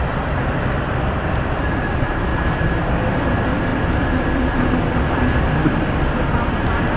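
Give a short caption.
Kobelco hydraulic excavator's diesel engine running steadily under load as it swings and lowers a precast concrete box culvert section slung from its bucket.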